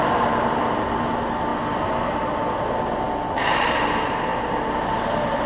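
Indoor ice rink ambience during a hockey game: a steady hum and rush of noise, with a burst of brighter hiss coming in about three seconds in.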